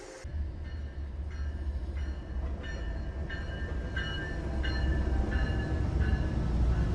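A train horn cuts off about half a second in. Then a Norfolk Southern diesel locomotive, pulling an Amtrak passenger train, runs close by with a steady deep engine rumble, while a bell rings evenly about one and a half times a second.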